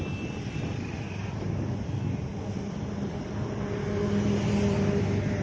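Passenger train coaches rolling along the track, a steady rumble mixed with wind on the microphone. A steady droning tone joins about two and a half seconds in.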